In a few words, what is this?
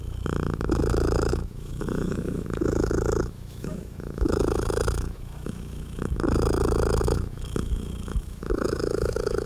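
cat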